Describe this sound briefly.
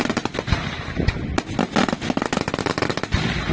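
Daylight fireworks display: aerial shells bursting in rapid, continuous volleys of bangs and crackling.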